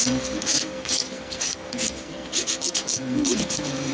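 Hand nail file rasping across an acrylic nail in quick, irregular strokes, a few per second, reshaping the nail after the acrylic was applied.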